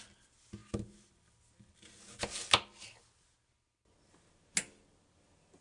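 Kitchen knife quartering apples on a plastic cutting board: a few sharp knocks of the blade striking the board, with brief rustling as the fruit is handled. The sound breaks off about four seconds in, and one more sharp knock follows.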